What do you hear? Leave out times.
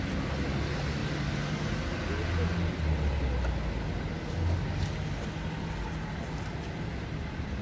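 Street traffic.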